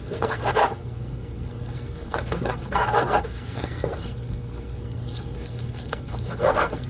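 A few short, soft scrapes as a bench scraper is pressed down through a log of seitan dough onto a wooden cutting board, with hands handling the dough. A faint steady low hum lies underneath.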